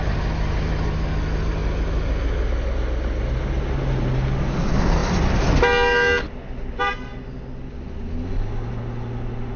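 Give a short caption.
Cars driving along a road, a steady rumble of engine and road noise.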